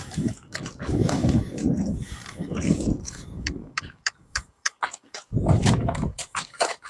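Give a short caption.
A horse's hooves crunching and knocking on gravel as it shifts and circles, a string of irregular steps and clicks.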